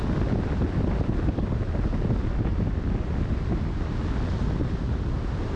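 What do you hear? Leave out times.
Wind buffeting the microphone over the rush of open-ocean waves: a loud, steady noise with no let-up.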